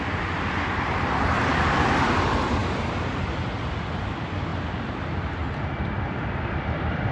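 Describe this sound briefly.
Airbus A320 jet engines on landing approach passing low overhead.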